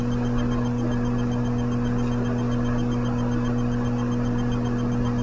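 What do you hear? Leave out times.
Steady low electrical mains hum with faint background hiss.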